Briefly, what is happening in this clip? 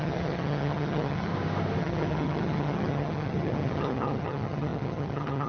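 Crawler bulldozer's diesel engine running steadily under load as the machine pushes earth and rock with its blade.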